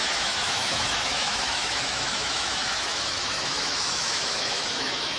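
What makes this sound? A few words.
concrete pour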